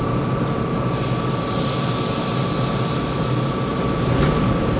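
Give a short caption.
Tram running on rails: a steady rumble with a constant whine.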